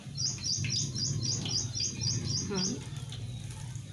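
A bird chirping: a quick run of about ten identical high chirps, roughly four a second, that ends about three seconds in.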